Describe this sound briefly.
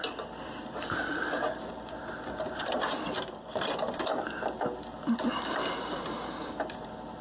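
Hands handling hard-drive cables inside a desktop computer case: rustling and irregular small clicks as the SATA power and data connectors are pulled over and pushed onto the drive.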